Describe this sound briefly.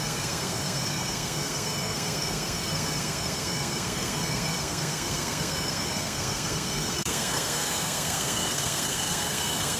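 Jet engines of Blue Angels F/A-18 Hornets running on the flight line: a steady roar with high, steady turbine whines.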